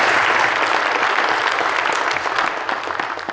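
Audience applauding, a dense patter of many hands clapping that eases off slightly and then cuts off abruptly at the very end.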